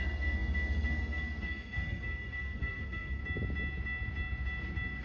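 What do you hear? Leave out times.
Diesel-hauled CN coal train passing close by.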